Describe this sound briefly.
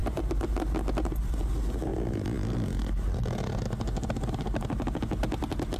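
Hand fart noise: air forced out against the hand in a long, rapid, flapping buzz that wavers in pitch, with only brief breaks.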